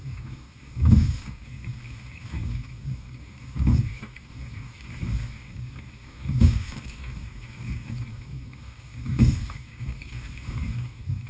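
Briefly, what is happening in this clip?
Heritage 18 open-water rowing shell being sculled at a steady pace.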